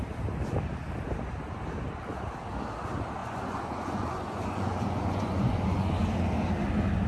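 Motor vehicle engines and traffic running close by on a street, a steady low rumble that gets a little louder in the second half, with wind on the microphone.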